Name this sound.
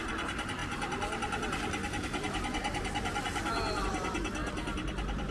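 crossing signal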